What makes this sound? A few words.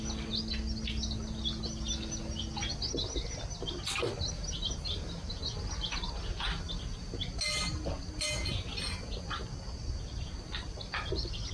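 rooster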